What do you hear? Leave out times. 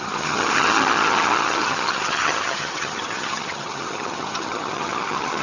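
Ocean ambience recording.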